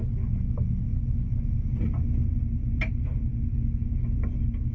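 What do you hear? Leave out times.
Engine idling inside a stripped-out race car's cabin, heard as a steady low rumble. A handful of sharp clicks and knocks sound over it as the driver takes off his helmet and climbs out.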